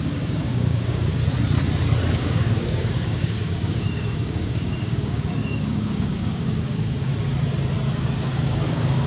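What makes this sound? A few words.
vehicle engine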